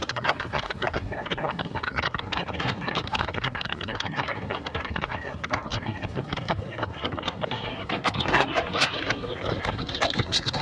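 Wind rushing and buffeting against the microphone of a moving Yamaha motorbike, over the bike's running engine and road noise.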